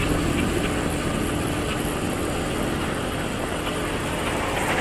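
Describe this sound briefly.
Steady road and traffic noise from a moving motorbike: its engine and tyres on the road, with other motorbikes and cars passing.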